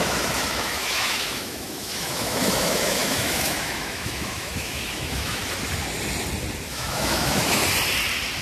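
Small sea waves washing over a pebble beach, swelling and falling back in surges a few seconds apart, with wind noise on the microphone.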